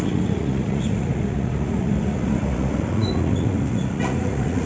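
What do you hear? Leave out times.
A motor vehicle's engine running steadily, a low hum that shifts in tone a few times, with a few light, sharp clicks over it.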